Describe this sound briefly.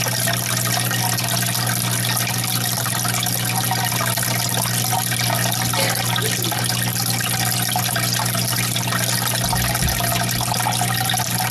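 Aquarium filter running: water trickling and splashing steadily over a steady low hum.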